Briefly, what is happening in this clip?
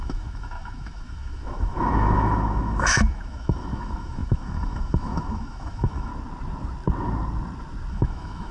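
Underwater sound of a scuba diver breathing.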